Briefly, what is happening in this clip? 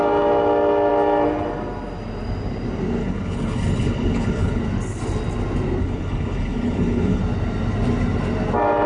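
Amtrak Amfleet passenger cars rolling past on a curve with a steady rumble and wheel clicking.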